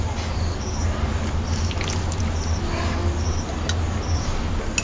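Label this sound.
insects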